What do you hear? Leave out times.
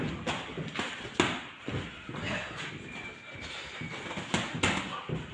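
Boxing gloves landing on gloves, headgear and bodies in sparring: a dozen or so sharp smacks and thuds at irregular intervals, echoing in a large room.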